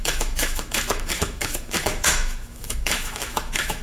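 A deck of oracle cards being shuffled by hand: a quick, irregular run of short card snaps and slaps.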